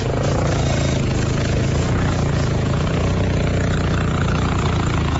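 ATV engine running loud and steady at a near-constant pitch as the machine wades through a deep mud hole.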